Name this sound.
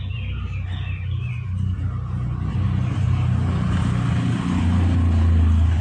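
vehicle engine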